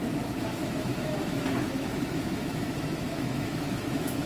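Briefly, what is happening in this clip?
Steady low kitchen rumble, with a few sharp clicks and knocks scattered through it.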